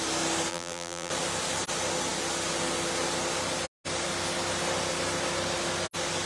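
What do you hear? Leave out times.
Portable bandsaw sawmill running and sawing a squared log.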